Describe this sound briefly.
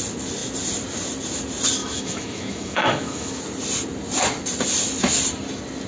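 Wooden rolling pin rolled back and forth over soft yeast dough on a floured granite countertop: a faint rubbing, with a few sharp knocks.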